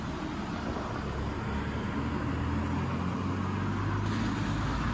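A motor vehicle's engine running close by on the street, a steady low hum that grows slowly louder over a few seconds.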